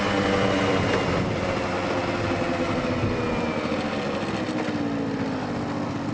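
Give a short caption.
Piaggio Ciao moped's small two-stroke single-cylinder engine running at a steady high pitch at full speed.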